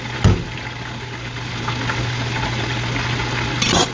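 Kitchen knife chopping through the base of a fresh bamboo shoot onto the counter: one sharp chop about half a second in, then a short run of knocks near the end, over a steady low hum.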